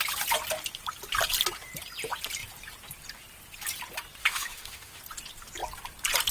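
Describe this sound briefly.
Water trickling and splashing close by, in irregular small splashes and drips with no steady rhythm.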